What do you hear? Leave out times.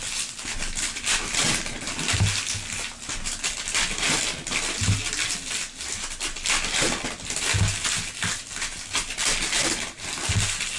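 Panini Prizm basketball trading-card pack wrappers being torn open and crinkled by hand, one pack after another, with constant crackling.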